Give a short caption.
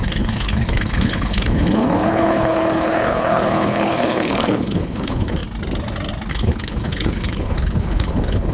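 Big-block V8 drag-car engine, unmuffled, being revved.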